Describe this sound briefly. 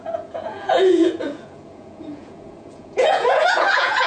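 Two women laughing together in repeated bursts.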